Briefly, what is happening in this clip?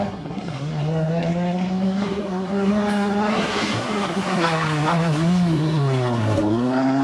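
Mitsubishi Lancer Evolution rally cars' turbocharged four-cylinder engines driven hard, the revs climbing and dropping again and again as they shift through the gears, with dips where they slow for corners and pull away.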